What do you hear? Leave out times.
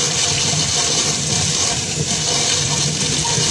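Clear plastic bag crinkling and rustling in irregular swells as it is handled.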